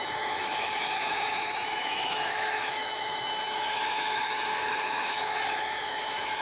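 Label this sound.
hair dryer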